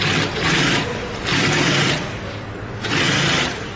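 Richpeace manual edge-binding sewing machine stitching binding onto a quilted mat in short runs, about half a second to a second each, with brief pauses between, over a steady motor hum.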